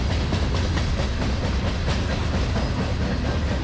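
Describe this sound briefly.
Freight train of gondolas loaded with steel pipe rolling past, a steady loud rumble of wheels on rail with clickety-clack over the rail joints.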